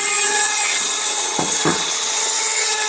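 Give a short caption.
Handheld rotary tool running at high speed with a small polishing wheel worked against the parts. It makes a steady high whine whose pitch sags and recovers as the wheel is pressed on and eased off, with a few brief scraping clicks.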